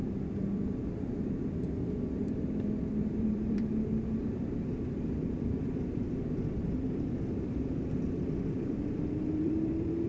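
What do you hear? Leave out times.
Airliner turboprop engine starting, heard from inside the passenger cabin: a whine rises steadily in pitch as the turbine spools up and the six-bladed propeller begins turning.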